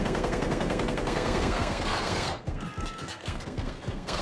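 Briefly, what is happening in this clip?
MAC-10 submachine gun fire from a film soundtrack: long, very rapid bursts broken by short pauses.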